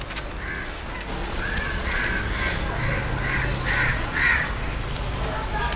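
A crow cawing repeatedly: a run of about eight short caws, roughly two a second, fading out a little before the end.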